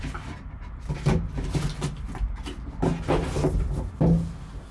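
Cardboard card boxes being handled and set down on a table: a few short knocks and taps, the loudest a sharp knock about four seconds in.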